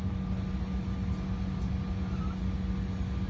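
Steady airliner cabin hum with the aircraft on the ground before takeoff: a constant drone from the running jet engines and cabin air system, with a few unchanging tones over it.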